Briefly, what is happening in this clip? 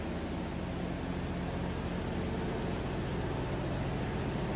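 Cummins KTA38 V12 diesel engine of a 1000 kW generator set running steadily under a load-bank test, a loud, even drone.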